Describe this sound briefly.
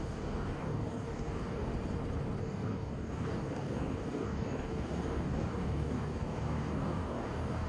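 Ducati Scrambler Sixty2's 399 cc air-cooled L-twin running steadily at expressway cruising speed, mixed with wind and road rush.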